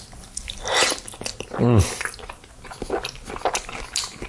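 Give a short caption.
Close-miked eating: a mouthful of thick wheat noodles and shrimp being chewed.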